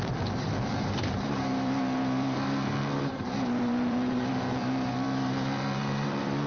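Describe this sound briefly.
Peugeot 206 rallycross car's engine heard from inside the cockpit at racing speed.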